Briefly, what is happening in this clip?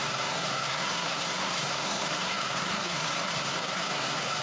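Small single-cylinder engine driving a coconut-frond shredder, running steadily with its rotor spinning free, with no fronds being fed.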